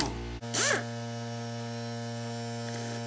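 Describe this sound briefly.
Pneumatic impact wrench hammering on the hex shaft of a Gravely cultivator gearbox, trying to break it loose.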